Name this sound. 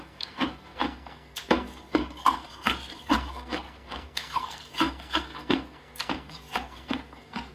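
ice chewing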